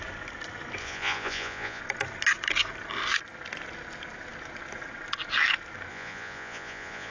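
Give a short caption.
Muffled underwater sound from a GoPro housing on a fishing line: a steady hum that wavers slowly in pitch, with many sharp knocks and clicks scattered through it, coming in clusters.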